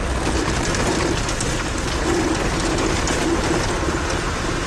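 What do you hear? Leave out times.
Car driving on an off-road track, heard from inside: a steady engine and road rumble, with a few sharp single clicks now and then.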